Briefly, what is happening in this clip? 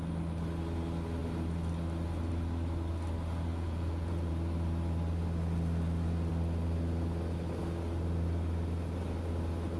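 Cessna 150's four-cylinder Continental O-200 engine and propeller at takeoff power, heard from inside the cabin through takeoff and climb: a steady low drone over a rush of wind and engine noise.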